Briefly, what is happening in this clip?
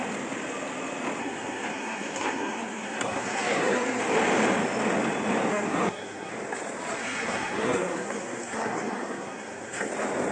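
Factory workshop noise: a steady machine hum, with scattered knocks and clatter from stainless-steel water-heater tank casings being handled.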